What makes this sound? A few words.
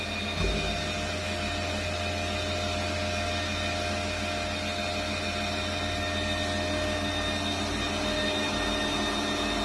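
machinery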